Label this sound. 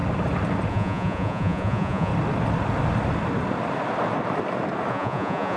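vehicle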